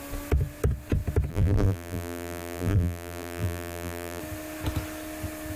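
Computer keyboard keys tapped in a quick run of about eight strokes, followed by two single mouse clicks a couple of seconds apart, over a faint steady hum.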